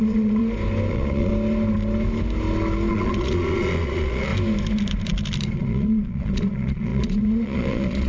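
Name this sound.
car engine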